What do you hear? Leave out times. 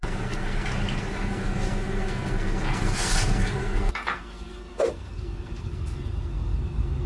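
Water sloshing and being poured off basmati rice in a glass bowl as the rice is rinsed by hand.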